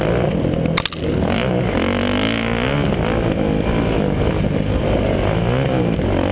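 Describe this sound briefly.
Kawasaki KX450F dirt bike's single-cylinder four-stroke engine at race pace, its revs rising and falling with throttle and gear changes.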